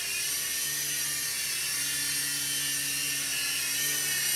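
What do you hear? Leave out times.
Small electric RC helicopter (UDI/RC U12S) in flight, its motor and rotors giving a steady high-pitched whine that wavers slightly in pitch as the throttle is adjusted.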